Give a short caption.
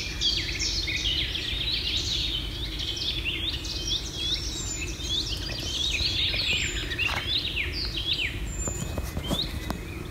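Birdsong: many birds singing at once, a dense chorus of short chirps and trills, over a faint steady low hum.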